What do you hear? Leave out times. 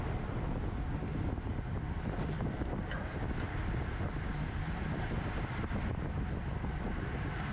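Steady wind rushing over the microphone of a camera riding along on a road bike at race speed, with road noise from the bike underneath.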